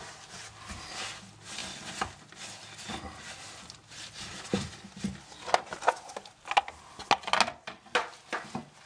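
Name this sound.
toilet flush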